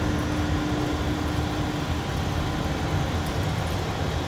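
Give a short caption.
Steady rumble of the drying oven's geared electric motor and gearbox turning the automatic stirrer shaft and its arms.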